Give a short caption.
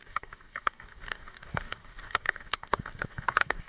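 Bicycle riding down a wet, rutted dirt track: tyres hissing and splashing through mud and running water, with constant irregular clicks and knocks as the bike rattles over the bumps.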